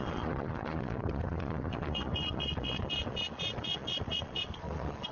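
Heavy wind and road noise rushing over a phone microphone in a moving car. From about two seconds in until near the end, a fast run of short high-pitched beeps sounds, about four or five a second.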